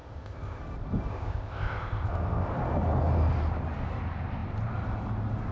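A motor vehicle passing close by. Its engine and tyre noise swells to a peak about halfway through, and a steady low engine hum carries on after.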